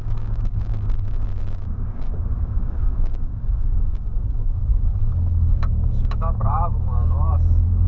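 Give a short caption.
Cabin sound of a 2008 Volkswagen Polo sedan being driven: a steady low engine hum and road noise. The engine note changes pitch a few times as the car changes speed.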